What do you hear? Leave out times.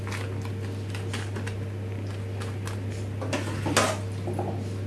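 Metal spoon tapping and scraping against a plastic dehydrator tray as cooked mince is spread over greaseproof paper: scattered light clicks and taps, a few louder ones, over a steady low hum.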